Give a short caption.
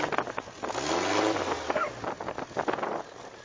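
Dune buggy engine revving as it climbs over a sand dune.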